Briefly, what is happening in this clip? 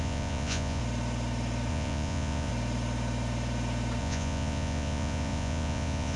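Diesel engine of a compact work machine idling steadily, with no revving, and a few faint clicks over it.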